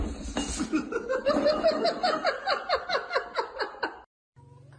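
A person laughing hard in a rapid run of ha-ha pulses, about four a second, after a few sharp knocks at the start; the laughter cuts off suddenly near the end.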